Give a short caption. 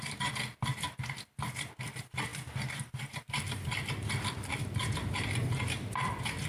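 Stone pestle (ulekan) grinding and knocking in a stone mortar (cobek), crushing chilies and spices into a wet paste.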